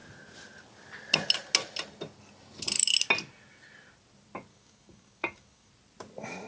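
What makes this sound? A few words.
ratchet wrench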